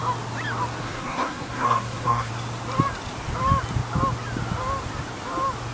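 Distant waterfowl calling over and over, short honking notes about two a second, over a steady low hum. A few low thumps come about halfway through.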